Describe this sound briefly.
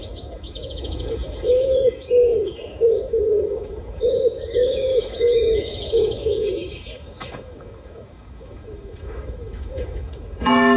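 Birdsong, with high chirps and a low cooing call repeated over and over.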